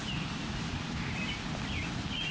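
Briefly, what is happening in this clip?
Songbirds chirping in a quick string of short high notes over a steady low outdoor rumble.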